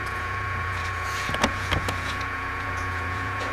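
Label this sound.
electrical hum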